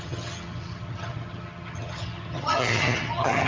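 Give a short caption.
Indistinct young voices speaking in a reverberant hall over a steady low hum.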